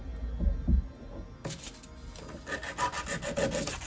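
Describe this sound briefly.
A nail file rubbing back and forth over a fired silver-clay brooch in quick, even strokes.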